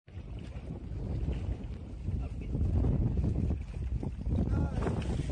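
Wind buffeting the microphone in a heavy, uneven rumble, over choppy river water.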